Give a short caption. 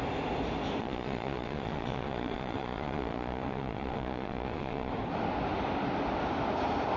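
Toronto Transit Commission T1 subway trains moving along a station platform: a loud, steady rumble of steel wheels on the track.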